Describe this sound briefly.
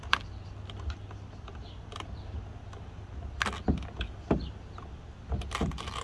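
Scattered small clicks and taps of a little flathead screwdriver prying at the old, brittle plastic of a GM truck instrument cluster, working the gauges loose from their seats.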